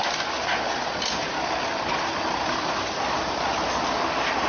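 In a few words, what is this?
train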